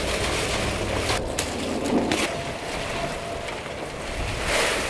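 Dry, dead plant stalks and leaves rustling and crackling as they are pulled up and carried in an armful, with a few sharper crackles among the rustle.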